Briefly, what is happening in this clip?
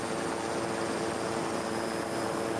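Helicopter noise, heard from on board: a steady engine and rotor drone carrying several constant hum tones.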